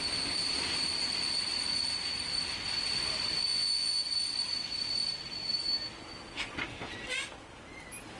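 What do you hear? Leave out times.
Passenger train running, heard from an open carriage window: steady rushing wheel-and-rail noise.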